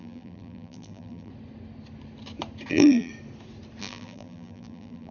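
A short vocal 'hm' falling in pitch about three seconds in, over a steady low hum and a few faint paper rustles.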